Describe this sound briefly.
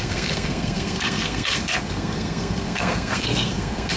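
Hands handling fresh herb and leaf greens on a woven bamboo tray: soft rustling with a scattering of short sharp clicks.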